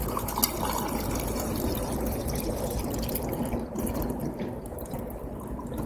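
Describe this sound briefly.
Water being poured into a tall glass vase of roses and glass gems.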